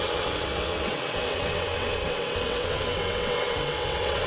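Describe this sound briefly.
Metabo CS 23-355 abrasive metal cut-off saw cutting a metal bar: a steady motor whine under a harsh grinding hiss from its 355 mm abrasive disc.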